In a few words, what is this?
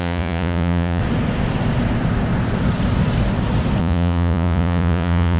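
mechanical hum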